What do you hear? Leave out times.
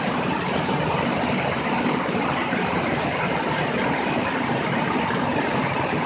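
Steady rush of wind over a camera mounted outside under the wing of a single-engine light airplane in level flight, with the engine and propeller drone underneath. It stays even, with no change in pitch or level.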